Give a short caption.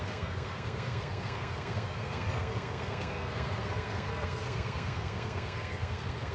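CSX intermodal freight train rolling past, its flatcars loaded with highway trailers: a steady rumble and rattle of the cars running over the rails.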